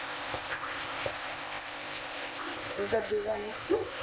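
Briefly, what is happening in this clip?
Spice paste sizzling in hot oil in an aluminium wok, with a steel spatula scraping and knocking against the pan as it is stirred.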